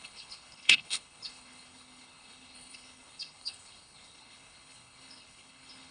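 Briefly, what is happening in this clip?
Great horned owl tearing at a caught bird.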